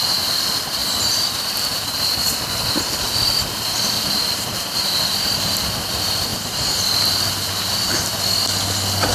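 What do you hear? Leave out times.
Insects chirping steadily in a high, pulsing note.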